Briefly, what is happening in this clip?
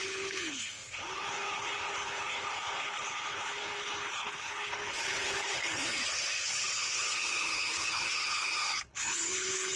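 Huina radio-controlled toy excavator's small electric gear motors whining steadily as it works the boom and bucket. The whine slides down and cuts off briefly several times as one movement stops and the next starts.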